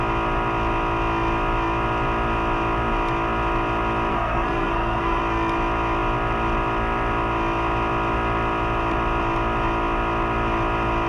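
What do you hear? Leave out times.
Motorboat engine running at a constant cruising speed while towing a kneeboarder, a steady unchanging drone, with wind rumbling on the microphone.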